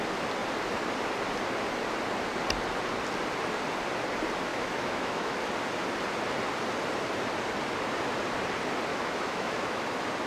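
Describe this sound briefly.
Fast river rapids rushing over rocks, a steady, unbroken rush of water.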